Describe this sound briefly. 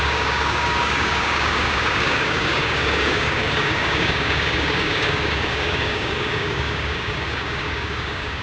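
Vintage all-steel passenger carriages of a heritage train rolling past: a steady rumble of wheels on the rails.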